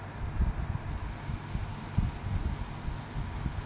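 Low, uneven background rumble with a faint steady hiss above it.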